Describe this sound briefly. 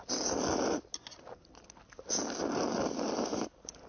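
A person slurping ramen noodles in tteokbokki sauce.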